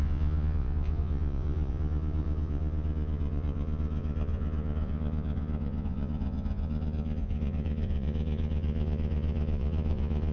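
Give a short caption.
A Victory 106-cubic-inch fuel-injected, air- and oil-cooled V-twin running steadily at idle through an aftermarket Bassani 2-into-1 exhaust.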